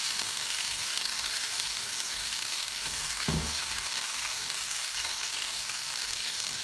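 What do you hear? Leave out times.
Yogurt-marinated chicken tikka pieces frying in hot oil in a frying pan: a steady crackling sizzle.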